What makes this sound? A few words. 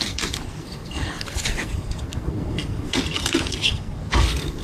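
tape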